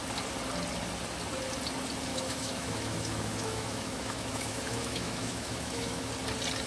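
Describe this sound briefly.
Meatballs deep-frying in a pan of hot oil: a steady sizzle full of crackles and pops.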